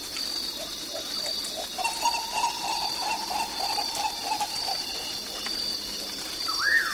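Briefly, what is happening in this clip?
Jungle ambience of calling insects, frogs and birds.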